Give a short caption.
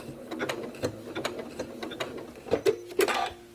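Janome MC9400 computerized sewing machine stitching a decorative heirloom stitch.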